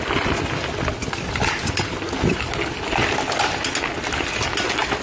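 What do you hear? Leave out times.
Bicycle riding along a dirt forest trail: a low tyre rumble over the ground with irregular clicks and rattles as the bike bumps along.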